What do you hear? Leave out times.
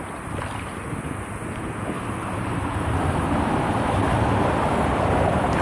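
Double kayak being paddled.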